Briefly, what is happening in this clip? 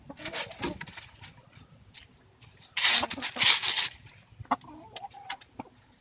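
Easter Egger hens scratching and pecking through dry leaves and grass.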